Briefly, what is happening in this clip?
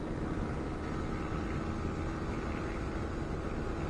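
Motorcycle engine running at a steady cruising pace, its pitch holding nearly constant, with a strong low rumble underneath.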